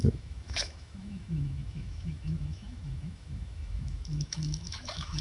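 Two sharp knocks about half a second in, then a low, wavering sound in short pieces. Near the end, a hooked eel splashes at the water's surface as it is reeled to the bank.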